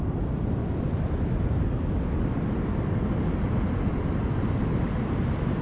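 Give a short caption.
Steady low rumble of wind buffeting the microphone on an open beach.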